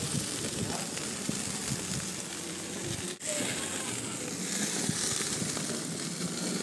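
Chicken and lamb skewers sizzling over glowing charcoal on a barbecue grill: a steady hiss with small crackles, which breaks off for an instant about three seconds in.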